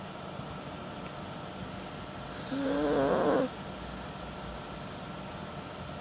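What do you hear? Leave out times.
Maltese dog snoring in its sleep.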